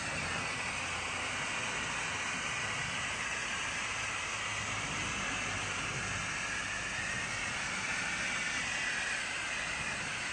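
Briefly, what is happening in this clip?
Hose spray nozzle hissing steadily as it sprays a fine mist of water.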